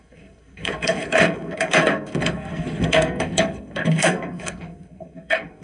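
AA batteries being pressed into the spring-contact battery holder on the inside of a Barska biometric safe's steel door: a run of irregular clicks and light taps starting about half a second in.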